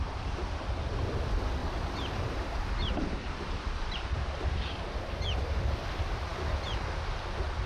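Wind buffeting the microphone over surf washing onto a rocky shore, with a few short, high, falling chirps scattered through it.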